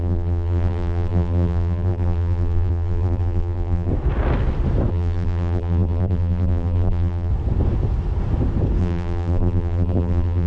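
Wind buffeting the microphone of a handlebar camera on an e-bike riding at about 26 km/h, a steady low rumble with short gusts about four and a half and nine seconds in. Small ticks and knocks from the bike on the road are scattered through it.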